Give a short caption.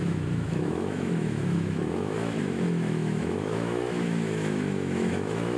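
Honda PCX 160 scooter's single-cylinder engine revved repeatedly through an aftermarket SKR Racing 'super bass' muffler, its pitch rising and falling several times. A mellow, deep rumble that is not noisy.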